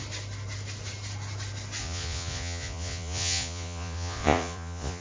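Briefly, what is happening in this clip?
After a moment of near silence, a hand tosses and mixes shredded raw potato and sliced red onion in a bowl.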